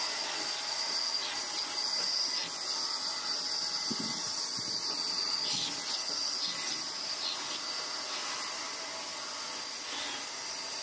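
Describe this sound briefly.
Toilet paper production line machinery running steadily: a constant mechanical whir and hiss with a high steady whine. A few sharp clicks stand out.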